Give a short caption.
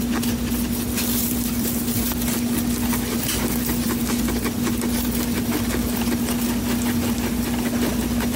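Guinea pigs moving about in hay and pulling at and chewing hay, heard as scattered soft rustles and small clicks, over a steady low hum.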